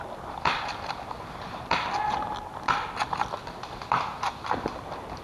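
Airsoft guns firing single shots: five sharp cracks about a second apart, with fainter clicks between them.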